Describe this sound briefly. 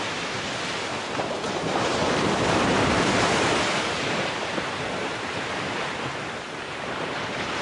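Waves washing in.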